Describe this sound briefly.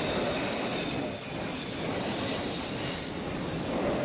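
Autorack freight train rolling past: a steady rumble and clatter of the cars on the rails, with wheels squealing now and then.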